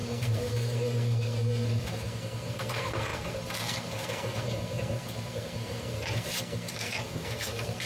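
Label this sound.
plastic parts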